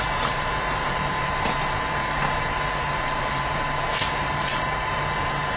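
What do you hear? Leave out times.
Steady hiss and hum of a low-quality webcam microphone, with a faint constant tone.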